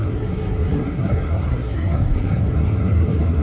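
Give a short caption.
Car engine and road rumble heard from inside the cabin, growing steadily louder as the car pulls away from a stop and gathers speed.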